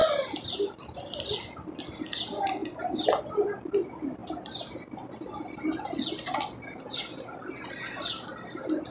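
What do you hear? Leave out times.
Finch feeding at a bird feeder: irregular sharp clicks and taps of beak and feet on the feeder and sunflower seeds being picked and cracked.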